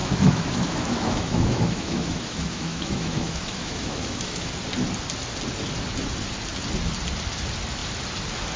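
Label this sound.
thunderstorm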